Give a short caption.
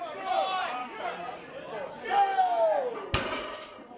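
Onlookers shouting around a deadlift.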